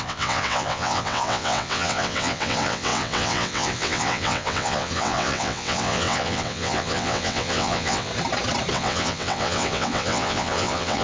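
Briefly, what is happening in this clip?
A 1977 GMC truck's carbureted engine running while cold.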